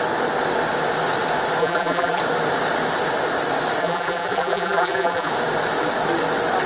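Metal tongs clicking sharply against the wire-mesh conveyor belt of a jerky roasting oven, a handful of times, as roasted pork jerky sheets are lifted off. Under the clicks runs the oven's steady mechanical noise.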